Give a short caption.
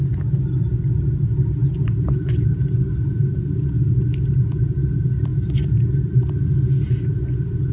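Domestic cat purring steadily right at the microphone, a low continuous rumble, with a few faint clicks of it chewing grass.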